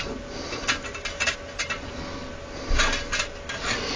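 Scattered light ticks and scrapes of a soldering iron tip worked against an aluminium plate, over a faint steady hum.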